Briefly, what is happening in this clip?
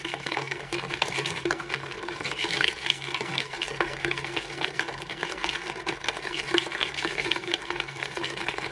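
Wire balloon whisk beating egg yolks and sugar in a plastic mixing bowl: a fast, steady clatter and slosh of the wires against the bowl.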